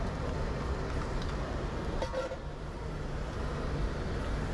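Commercial restaurant kitchen during service: a steady low rumble of running kitchen equipment, with a few sharp clinks and knocks of pans and utensils.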